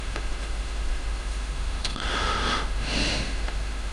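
A few faint computer mouse clicks, then about two seconds in a sharper click followed by two short sniffs through the nose, over quiet room tone.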